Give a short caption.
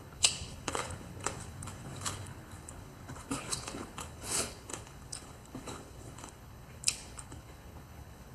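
A person eating with their hands and chewing rice and grilled milkfish close to the microphone: irregular wet mouth clicks and smacks, a dozen or more sharp ones scattered through, over a low steady room hum.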